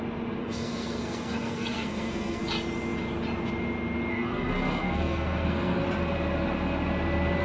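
Scania N230UD Omnidekka double-decker bus's diesel engine heard from inside the saloon, running steadily, then picking up as the bus pulls away: the engine note rises in pitch and grows louder over the second half. A hiss starts about half a second in.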